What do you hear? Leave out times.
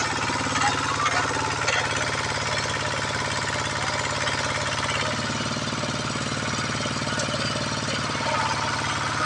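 A walking tractor's single-cylinder diesel engine runs hard as it drags a loaded wooden cart through deep mud, knocking fast and steadily.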